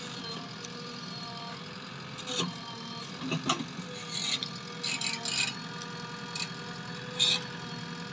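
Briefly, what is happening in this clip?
JCB 3DX backhoe loader's diesel engine running steadily while the backhoe arm works.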